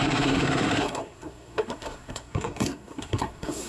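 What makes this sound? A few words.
sewing machine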